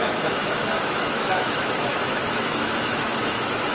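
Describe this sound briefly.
Steady machinery hum in a brewery tank cellar: an even rushing noise with several fixed tones, like ventilation and refrigeration running, with a group of people talking faintly underneath.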